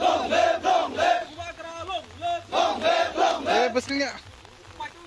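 A crowd of men shouting slogans together in short chanted phrases, which stop about four seconds in.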